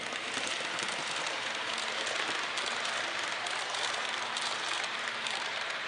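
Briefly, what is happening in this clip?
HO-scale Athearn Amtrak P42DC locomotive and Superliner passenger cars rolling past at near full throttle: a steady rush of metal wheels on rail with small clicks over the track, growing louder as the train goes by, over a faint low hum.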